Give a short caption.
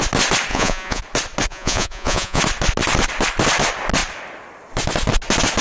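Large machine-gun-belt firecracker going off.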